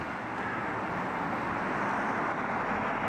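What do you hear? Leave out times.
A road vehicle passing by.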